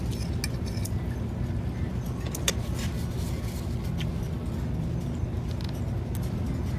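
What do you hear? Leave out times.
Restaurant room noise with a steady low hum, and scattered light clinks of a fork and dishes against a plate.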